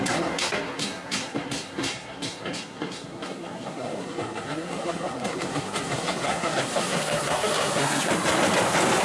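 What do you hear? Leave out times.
Steam locomotives moving on the rails.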